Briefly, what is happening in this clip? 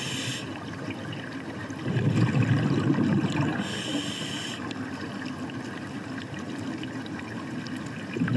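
Scuba diver breathing through a regulator underwater: a short hiss on each inhalation.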